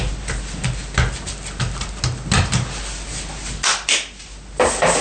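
Hands patting and pressing a slab of butter-filled puff pastry dough on an oilcloth-covered table: a run of soft slaps and taps, with two sharper knocks about four seconds in and a short rustle near the end.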